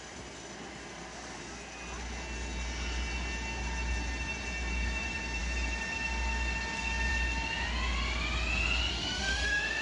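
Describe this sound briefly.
Metro-North M7A electric multiple-unit train pulling out and passing close by.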